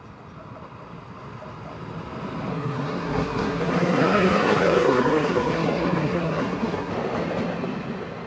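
Săgeata Albastră diesel railcar passing close by: engine and wheel noise swell to a peak about halfway through and fade as it pulls away, with the clatter of wheels on the rails and a couple of sharp clicks near the end.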